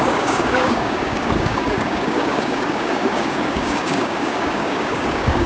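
Shallow rocky stream running over stones, a steady rushing and babbling of water.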